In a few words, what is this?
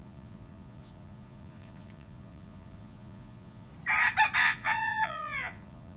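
rooster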